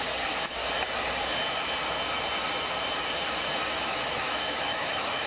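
Electric heat gun running steadily, an even rush of blown air with a faint high whine, heating PVC pipe to soften it for shaping.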